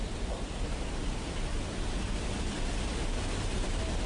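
A steady, even hiss of noise with no distinct events, growing slightly louder over the seconds.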